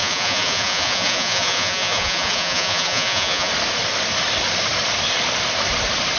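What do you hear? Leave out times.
A steady, unbroken rushing noise with no pitch, even from start to end.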